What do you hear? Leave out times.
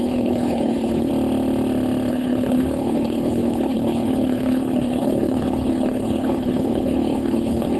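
Jaguar ATV Agro quad's engine running as the quad rides over sand, heard close from the rider's chest.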